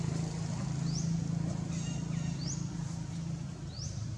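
Steady low hum of a running engine, with a bird giving a short, high upward-sweeping call three times, about every second and a half.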